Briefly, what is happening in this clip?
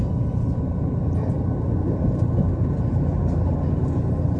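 Passenger train running along the track: a steady low rumble with scattered light clicks from the wheels and rails.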